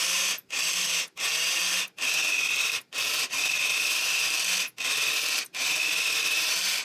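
Handheld electric whisk running in a bowl of brownie batter, a steady whir that cuts out briefly about once a second.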